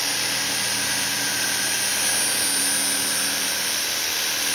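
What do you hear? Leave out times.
Dnipro-M JS-65LX electric jigsaw sawing through a 4 cm wooden board, running steadily with a high whine.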